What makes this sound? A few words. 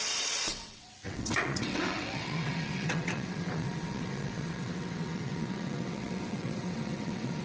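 compressed air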